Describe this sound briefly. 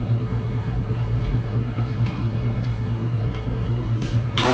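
A ratchet wrench clicks in steady strokes as the head nuts on a Farmall Super C engine are tightened down after a head gasket replacement.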